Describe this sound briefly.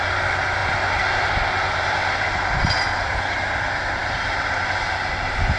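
Tractor and Feraboli Trotter Omnia baler-wrapper combination running steadily while baling, with low wind thumps on the microphone now and then.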